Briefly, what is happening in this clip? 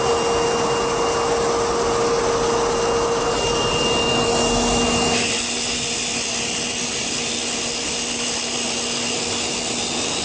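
Corded circular saw with a diamond blade cutting a groove through an asphalt driveway, its motor whining steadily under load.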